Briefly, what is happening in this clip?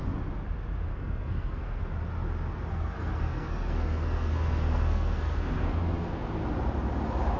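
Outdoor street ambience: a steady low rumble of distant traffic.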